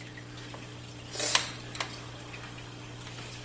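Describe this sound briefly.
Axolotl aquarium equipment humming steadily, with faint water drips and light clicks.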